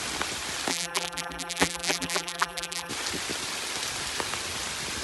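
Light rain falling: a faint steady hiss with many separate drops ticking at irregular moments.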